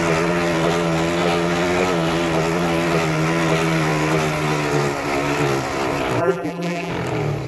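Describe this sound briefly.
Bicycle wheel spokes flapping against a homemade noisemaker, making a motorbike-like buzz whose pitch follows riding speed.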